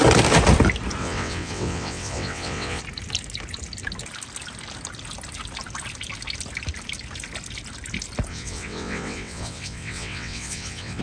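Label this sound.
water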